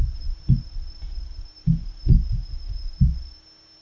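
A deck of tarot cards being tapped and squared on a wooden tabletop: a series of soft, dull thumps at uneven intervals that stop about three and a half seconds in.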